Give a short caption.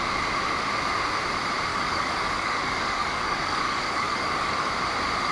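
A 20 m waterfall and its stream, heard as a steady rush of falling water.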